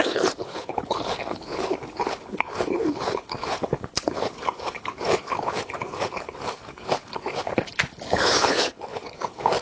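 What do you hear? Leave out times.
Close-miked biting and chewing of juicy watermelon flesh eaten straight from a half yellow-rinded watermelon, a steady run of wet, crunchy bites.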